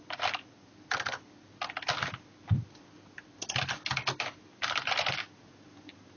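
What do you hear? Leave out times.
Typing on a computer keyboard in about a dozen short bursts, each a word or two long, with brief pauses between them.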